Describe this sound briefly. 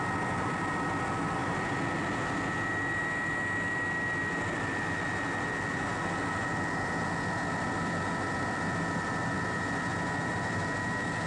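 Helicopter in flight heard from inside the cabin: a steady high engine whine over a constant rush of rotor and air noise.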